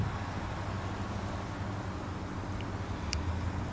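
Steady low rumble of vehicle and traffic noise with an even hiss over it, beginning suddenly.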